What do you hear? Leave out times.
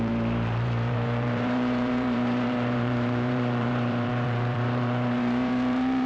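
Portable fire pump engine running flat out under load, pumping water to the hose lines.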